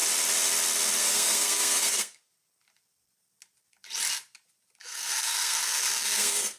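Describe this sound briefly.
DeWalt Atomic cordless SDS hammer drill hammer-drilling a half-inch bit into a concrete block.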